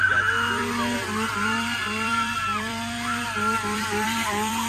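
A chainsaw engine revved hard again and again, its pitch dipping briefly between each burst of throttle.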